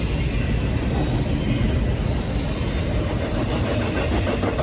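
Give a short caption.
Double-stack intermodal well cars rolling past at speed: a steady rumble of steel wheels on the rails.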